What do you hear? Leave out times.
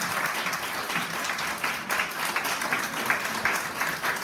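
A large audience applauding, dense continuous clapping from many hands that breaks out all at once and keeps going at a steady level.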